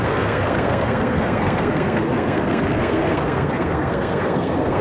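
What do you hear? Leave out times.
Firecrackers exploding in a burning fireworks factory: a very loud, dense, unbroken crackle of bangs and pops.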